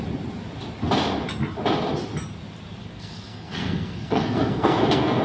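Cars driving off a car ferry, engines running, with several loud rattling thuds: about a second in, near two seconds, and a longer run of them in the last two seconds.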